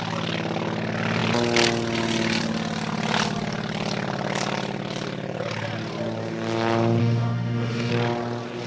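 Aerobatic biplane's piston engine and propeller droning overhead, the pitch shifting as it climbs and loops, getting louder with a rising pitch near the end.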